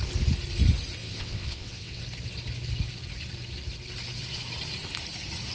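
Steady trickle of water circulating in a small backyard pond, from its pump-and-filter return.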